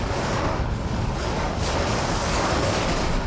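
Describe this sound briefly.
Hurricane-force wind and driving rain battering a moving car, heard from inside: a steady rushing noise that swells in several strong gusts.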